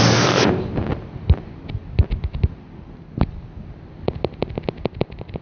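A passing road vehicle's noise fades away within the first second. Then come light, irregular clicks and taps, some single and some in quick clusters.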